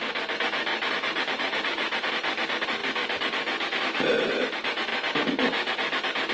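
A continuous rasping, scraping noise with a rapid pulse, from a source that nobody present can name and that draws the reaction "who is making that kind of noise?"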